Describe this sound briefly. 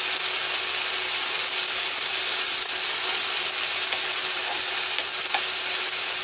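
Tofu slices shallow-frying in oil in a nonstick pan: a steady sizzle.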